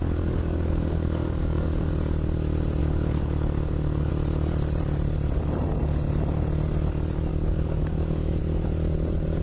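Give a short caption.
Motorcycle engine running steadily as the bike rides along a rough dirt track.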